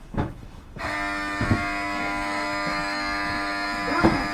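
A steady electric departure buzzer starts abruptly about a second in and sounds without a break, signalling that the train is about to leave. A few dull knocks come over it, the loudest near the end.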